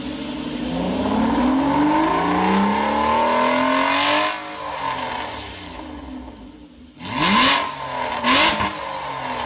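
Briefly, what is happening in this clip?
Aston Martin Rapide S V12 with a Fi Exhaust aftermarket system, free-revved while parked.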